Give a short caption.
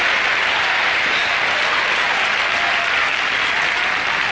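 Large arena audience applauding steadily.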